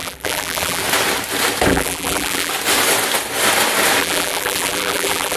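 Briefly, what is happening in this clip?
Plastic bag of ice crinkling and rustling as it is handled, dense and crackly.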